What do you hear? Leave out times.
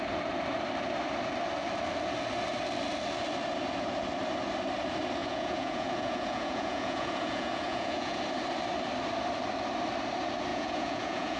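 AV-8B Harrier II Plus jump jet hovering, its Pegasus turbofan running steadily and loudly, with a strong whine held at one pitch over the jet noise.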